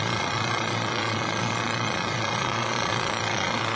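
Vacuum pump of a URG air sampler running with a steady, even hum as the system is pulled down for a leak check.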